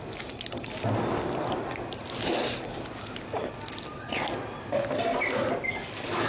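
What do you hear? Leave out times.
Eating sounds: chewing a mouthful of rice and kadhi, with fingers squishing and mixing rice on a plate, in irregular short noises.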